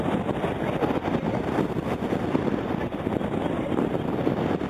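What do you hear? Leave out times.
Steady rush of wind on the microphone mixed with breaking ocean surf.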